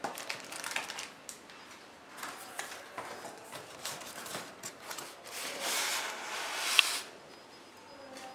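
Polystyrene foam packing blocks scraping and creaking against the cardboard box as they are pulled out, in a string of short scrapes. The longest and loudest scrape comes near the end, with a short squeak.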